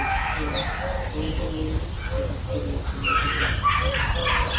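Chickens clucking in short repeated calls, with small birds chirping: one quick falling chirp about half a second in, and busier chirping from past the middle.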